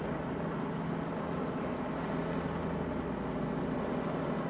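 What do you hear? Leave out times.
Motor vehicle engines running, with traffic noise.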